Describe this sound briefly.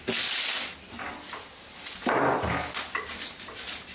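Wooden rolling pin rolling pastry dough out on baking parchment over a wooden board: rustling, scraping strokes.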